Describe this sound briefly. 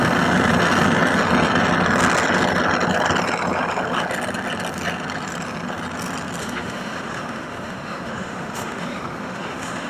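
Jeweller's gas torch flame hissing steadily as it heats sterling silver wire to flow hard solder.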